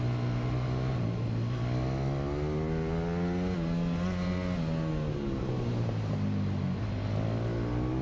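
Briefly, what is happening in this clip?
150cc pitbike engine heard onboard.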